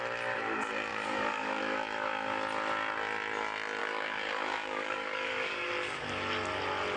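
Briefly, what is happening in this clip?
Classic racing motorcycle engines running on the circuit, several overlapping. The engine notes rise and fall in pitch as the bikes pass and work through the bends.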